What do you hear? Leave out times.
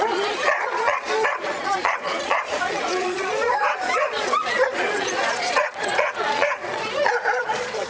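Many vizslas on leads barking and whining together, with people talking among them.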